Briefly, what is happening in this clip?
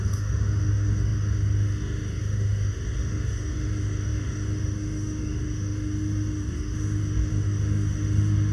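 A steady low mechanical hum, like an engine or motor running at a constant speed, with no rise or fall.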